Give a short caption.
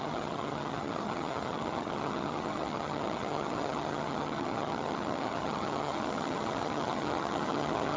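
Fishing boat engines droning steadily, mixed with breaking surf and wind noise.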